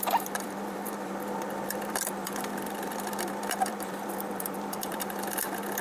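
Small screwdriver driving screws into a plastic blaster shell: a few scattered light clicks and ticks of driver, screw and plastic, with the sharpest click about five and a half seconds in, over a faint steady hum.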